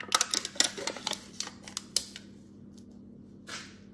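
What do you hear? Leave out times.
A plastic cottage cheese tub being opened.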